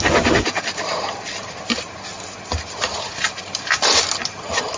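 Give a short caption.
Soft scratching and light taps of a knife cutting through sesame seed burger buns and of the bun pieces being handled on a wooden chopping board.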